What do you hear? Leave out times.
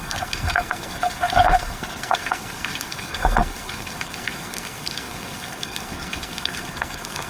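Underwater knocks and clicks of a speargun and its shaft being handled as a speared fish is pulled in, heard through the camera housing on the gun.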